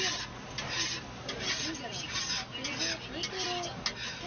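Metal spatula making repeated scraping strokes on a hot toast griddle, with food sizzling and a few sharp clicks. Faint voices talk in the background.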